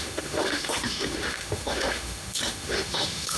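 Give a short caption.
Close-miked chewing of Doritos nachos.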